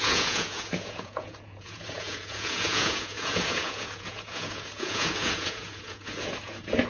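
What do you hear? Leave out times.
Thin clear plastic bag crinkling and rustling in the hands in irregular bursts as sliced porcini mushroom pieces are put into it.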